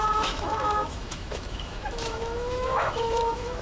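Chickens calling faintly: a long, drawn-out call that ends about a second in, then another from about two seconds in that breaks off after about a second and a half.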